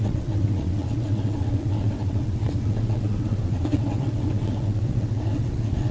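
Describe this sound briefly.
Pencil sketching on watercolour paper, a faint scratching as the line is drawn continuously, over a steady low hum.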